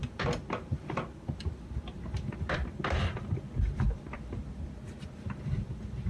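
Domestic cat chattering at prey it has spotted: a loose run of quick, dry clicks, a few a second, loudest about three seconds in.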